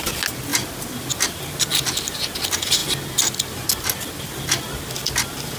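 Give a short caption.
Thin laser-cut plywood puzzle pieces clicking and tapping as they are handled and pressed together into the basket. The clicks are small and scattered.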